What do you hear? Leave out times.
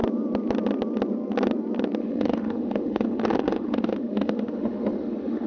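Riding noise of a bicycle on a rough road as picked up by a camera carried on the bike: a steady rumble of tyres and wind, broken by frequent sharp clicks and rattles, as of the mount shaking over the bumpy asphalt.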